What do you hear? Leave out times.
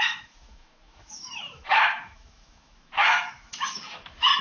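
Dog barking repeatedly: short barks in irregular runs of two to five, with pauses between the runs.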